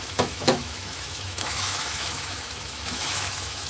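Chicken pieces cooking in their gravy in a pan: a steady sizzling hiss that swells in the middle, with two sharp clicks about half a second in.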